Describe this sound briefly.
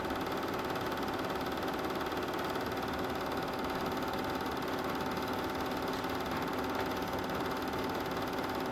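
Super 8 film projector running: a steady motor hum and film-transport whirr with several constant tones.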